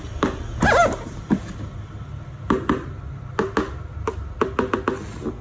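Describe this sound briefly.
Hands handling a cardboard box: a string of sharp taps and knocks, with a stretch of scraping where a thin blade cuts through the packing tape.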